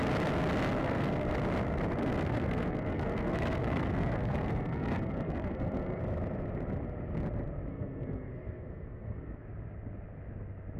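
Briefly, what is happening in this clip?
Camaro LS3 6.2-litre V8 exhaust through Kooks headers, catted mid-pipes and a Borla S-Type cat-back, heard at the rear bumper while driving.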